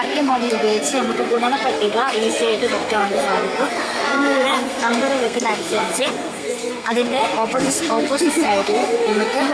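Speech: voices talking and chattering throughout, with no single clear speaker.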